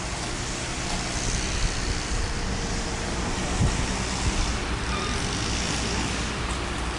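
Steady outdoor background noise: a continuous hiss over a low rumble, with one short thump about three and a half seconds in.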